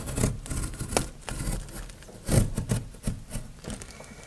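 A sharp craft knife sawing through the cardboard of a large box in irregular scraping, rasping strokes, with a dull bump of the box about two and a half seconds in.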